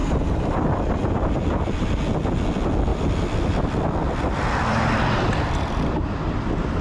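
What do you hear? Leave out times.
Loud, steady wind buffeting the microphone of a camera on a moving gravel bike.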